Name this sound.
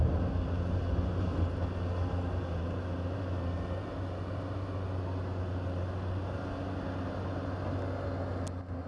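excavator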